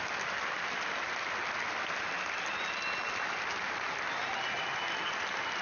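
Large arena audience applauding, a dense steady clapping with voices in the crowd mixed in.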